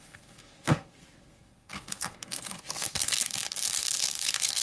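A short click about a second in, then from about two seconds in the foil wrapper of an Upper Deck hockey card pack being crinkled and torn open, crackling louder toward the end.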